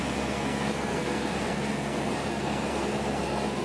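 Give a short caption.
Cessna 172 Skyhawk II's four-cylinder Lycoming engine and propeller running steadily in flight, heard inside the cabin: an even hum of several low tones over a rush of air.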